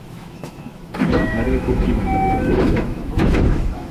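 Indistinct voices of people talking inside a train car, starting about a second in, with a brief louder burst of noise near the end.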